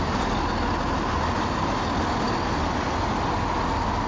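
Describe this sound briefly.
CrossCountry Class 170 Turbostar diesel multiple unit moving slowly through the station.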